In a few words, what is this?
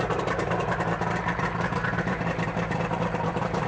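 outboard motor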